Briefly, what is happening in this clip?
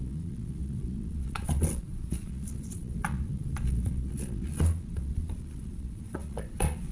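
A cat game playing on a tablet gives short, high-pitched squeaks, mostly in pairs, several times, while a cat's paws tap and bat at the glass screen.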